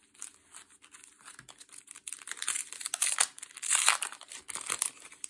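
Clear plastic packaging sleeves crinkling as they are handled, with dense crackles that grow busier and louder about halfway through.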